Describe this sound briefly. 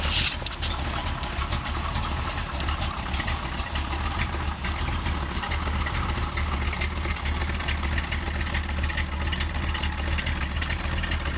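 1968 Corvette's 427 big-block V8, with three two-barrel carburettors, idling steadily.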